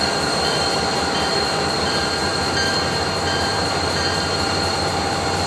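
An MBTA GP40MC diesel locomotive, with its EMD 16-cylinder two-stroke engine, approaches with its commuter train, giving a steady low rumble.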